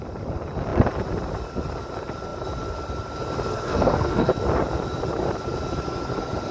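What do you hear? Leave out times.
LNER Class 801 Azuma electric train standing at the platform with a steady high whine from its equipment, under wind buffeting the microphone.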